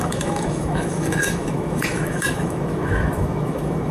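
A plastic fork clicking against a plate while cutting a piece of sausage: three light, sharp clicks through the middle over quiet room tone.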